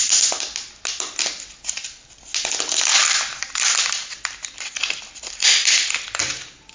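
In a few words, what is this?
plastic wrapper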